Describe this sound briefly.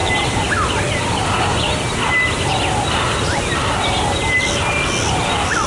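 Several birds calling and singing faintly.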